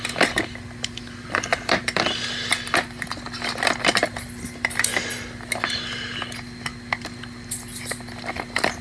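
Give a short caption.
Plastic disposable lighters clicking and clacking against each other and the plastic tub as a hand sorts through a tubful of them: irregular sharp clicks throughout, with a few louder clacks.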